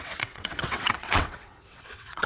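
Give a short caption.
Clear plastic packaging crinkling and scraping as it is handled to free the model locomotive from its tray.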